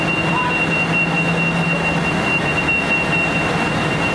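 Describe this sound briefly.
V/Line N Class diesel-electric locomotive running steadily at a standstill.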